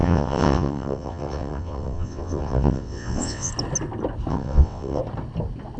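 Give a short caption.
Choppy water slapping against the hull of a small aluminium boat.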